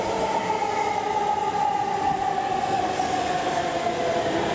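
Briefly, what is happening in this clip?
JR East E231 series 800-subseries electric train pulling into the station and braking. Its inverter-driven traction motors give a whine that glides steadily down in pitch as it slows, over the steady rumble of the wheels on the rails.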